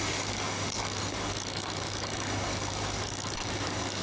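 Lock pick and tension wrench working the pins of a five-pin brass rim cylinder with serrated key pins and master pins: faint scraping with three sharp clicks, the loudest about a second in.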